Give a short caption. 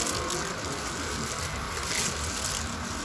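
Steady room hum and hiss of a large air-conditioned hall, with faint scattered rustles.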